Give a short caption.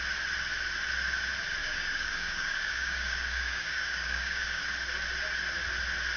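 Water gushing through the open paddles of a canal lock's upper gates as the chamber fills: a steady rushing hiss with an uneven low rumble underneath.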